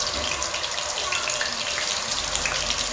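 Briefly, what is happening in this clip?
Chicken and chana dal koftas frying in hot oil in a karahi, freshly dropped in: a steady sizzle with a dense, fine crackle.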